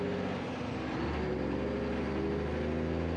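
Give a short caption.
Truck engine pulling a loaded trailer on the road, accelerating and shifting up through the gears, its pitch climbing and dropping back several times.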